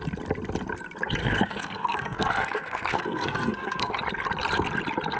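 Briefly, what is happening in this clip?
Underwater sound through a diving camera.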